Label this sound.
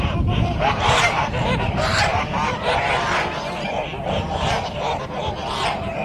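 goose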